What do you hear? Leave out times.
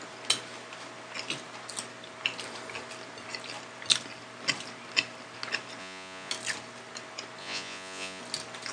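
Close-up eating sounds of two people eating fried milkfish and rice with their hands: scattered wet clicks and smacks of chewing and finger-licking, with fingers picking food off glass and ceramic plates, over a faint steady hum.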